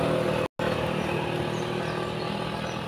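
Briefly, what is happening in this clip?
Road traffic on a hill: motorbike engines pass.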